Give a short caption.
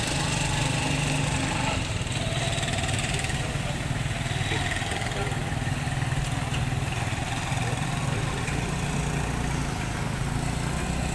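A steady, low engine drone that runs on without a break, with a hiss of noise over it.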